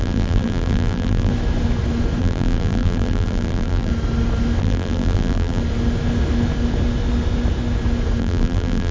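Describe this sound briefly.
Twin electric motors and propellers of a MyTwinDream FPV plane running steadily in cruise, with a pulsing propeller drone and a thin motor whine over heavy wind rumble on the onboard camera's microphone.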